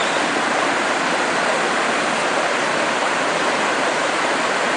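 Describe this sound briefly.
Running water of a stream in the valley below: a steady, even rushing hiss.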